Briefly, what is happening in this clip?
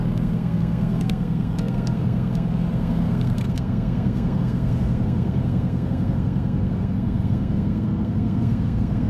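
Vehicle engine idling steadily with a low hum and rumble.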